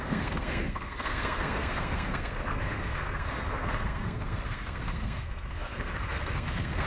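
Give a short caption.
Mountain bike riding fast down a loose dirt and gravel trail: wind buffeting the camera microphone over tyre noise on the loose surface, with scattered knocks and rattles from the bike over bumps.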